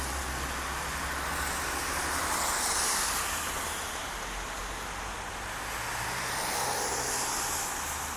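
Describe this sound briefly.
Cars passing on a wet road, with tyre hiss over a steady low rumble.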